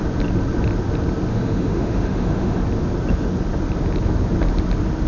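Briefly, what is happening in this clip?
Steady wind rush and road rumble on the microphone of a camera travelling along a road, with a few faint clicks and rattles scattered through.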